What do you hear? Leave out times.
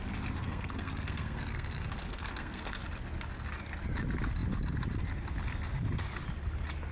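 Child's bicycle with training wheels rolling over paving tiles, rattling over the joints in a run of irregular clicks and knocks.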